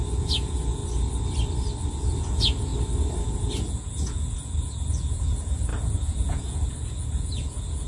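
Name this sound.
bird flock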